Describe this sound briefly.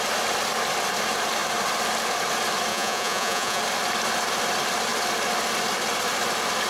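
Tractor engine running steadily under load while pulling a 3 m Kobashi puddling harrow through a flooded rice paddy, over a steady hiss.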